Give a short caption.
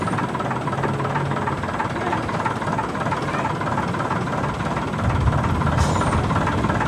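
Diesel engine of an AEC single-deck bus running steadily, with a few brief clicks.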